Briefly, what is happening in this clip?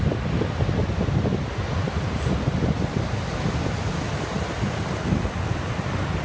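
Wind buffeting the microphone over the steady wash of surf on a sandy beach, with a gusty low rumble.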